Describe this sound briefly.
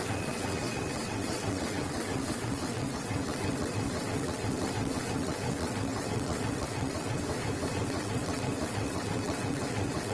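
Plastic bag-making machine, a glue patch handle bag machine, running at production speed: a steady, rapid, even mechanical clatter with a hiss as it cuts and stacks printed bags.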